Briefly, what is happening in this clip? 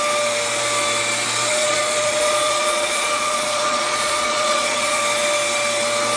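Orbital sander with a 3M Hookit hook-and-loop pad and a 600-grit disc running steadily with a high whine, sanding a fiberglass truck cap to scuff it ready for paint.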